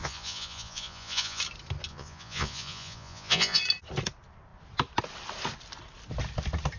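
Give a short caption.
Compost being raked out of a plastic compost tumbler with a three-tined metal hand cultivator: scraping and clinking strokes, with loose compost dropping into a plastic tub below.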